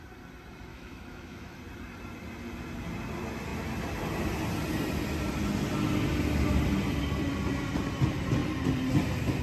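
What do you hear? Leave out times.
Double-deck Intercity V-set electric passenger train approaching and running past.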